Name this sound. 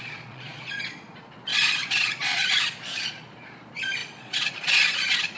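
macaw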